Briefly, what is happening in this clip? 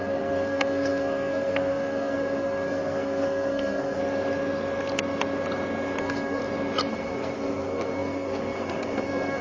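Steady background hum made of several constant tones over a noise floor, with a few faint, scattered clicks.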